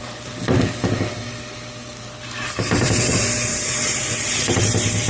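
Elk burger patties sizzling in a nonstick frying pan that holds hardly any grease, with a slotted spatula clicking against the pan. About two and a half seconds in, the sizzle jumps much louder as a patty is turned onto its raw side.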